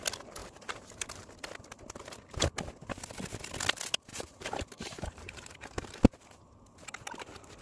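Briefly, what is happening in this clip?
Rustling, rubbing and clicking of gloved hands working inside a desktop PC case: old thermal paste is wiped off the CPU with a tissue and the cooler fan is refitted, much of it in sped-up footage with abrupt cuts.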